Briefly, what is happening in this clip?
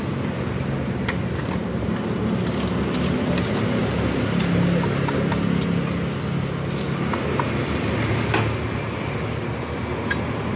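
Scattered clinks and clicks of metal tongs, a wire strainer and ceramic noodle bowls being handled while mie ayam is plated.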